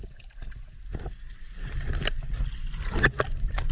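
Muffled water sound from a camera underwater and at the surface: a low steady rumble of moving water with scattered sharp clicks and splashes, the loudest around two and three seconds in.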